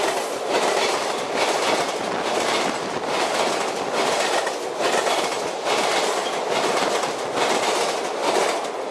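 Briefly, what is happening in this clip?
EH500 electric locomotive and its train of container wagons passing close by at speed.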